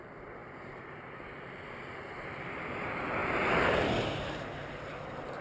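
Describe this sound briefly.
A car passing at highway speed.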